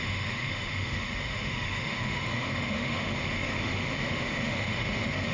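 Steady rush of air over the canopy of an unpowered ASK-21 glider, heard from inside the cockpit during a split-S. It grows a little louder near the end as the glider picks up speed pulling through the half loop.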